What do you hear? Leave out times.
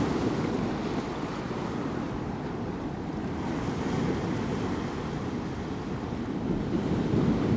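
Ocean surf breaking over rocks and washing up a sandy beach.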